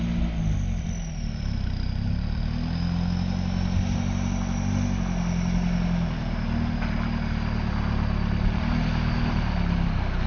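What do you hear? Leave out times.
Mahindra Roxor's engine running steadily at low speed as it drives through a shallow muddy pond.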